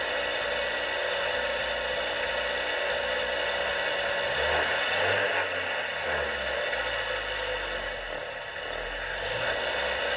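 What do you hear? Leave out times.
Dirt-track race car's engine idling, heard from inside the cabin, its pitch rising and falling a few times as the throttle is blipped.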